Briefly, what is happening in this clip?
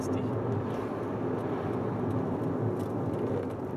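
Inside the cabin of a 2000 Toyota Yaris under way, its 1.3 VVT-i four-cylinder engine and road noise make a steady drone with a held hum.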